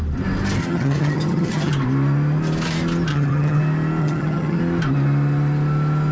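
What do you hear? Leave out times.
Renault Clio Rally5's turbocharged 1.3-litre four-cylinder engine heard from inside the cabin, driven hard on a rally stage: revs climb and drop with each gear change, with stretches held nearly steady.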